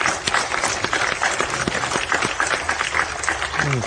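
A congregation applauding, many hands clapping irregularly, thinning out near the end.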